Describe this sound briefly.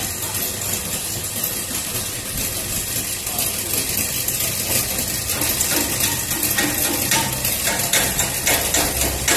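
Steady mechanical rattling with fast, dense clicking.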